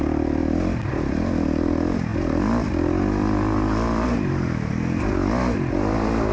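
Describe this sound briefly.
KTM SX-F 250 four-stroke single-cylinder motocross engine revving up and down again and again as the rider accelerates, shifts and backs off, with knocks and rattles from the bike running over the rough dirt track.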